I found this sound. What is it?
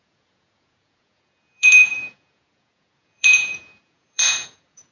Sound effects > Objects / House appliances
glass clinking
Two common water glasses clinking together, making a sharp, clear sound. Three different types of sounds, recorded with my phone inside a dining room.